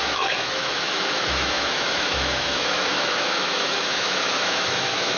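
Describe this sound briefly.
Steady whir of running polishing and buffing machines, electric-motor-driven abrasive and cloth wheels.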